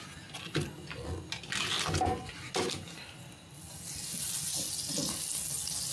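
Butter starting to sizzle in a hot pan about four seconds in, a steady hiss that grows louder. Before it come a few light clicks and knocks of utensils and cookware.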